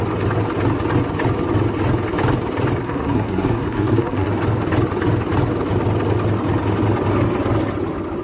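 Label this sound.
tractor engine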